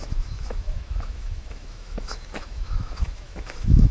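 Footsteps on a paved street, irregular, with knocks and thumps from the phone being handled while walking. The loudest thump comes near the end.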